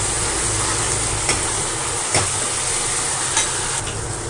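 Onion, capsicum and green chillies in soy, vinegar and chilli sauce sizzling steadily in a nonstick frying pan on a high gas flame while a spatula stirs them, with a few faint scrapes of the spatula against the pan.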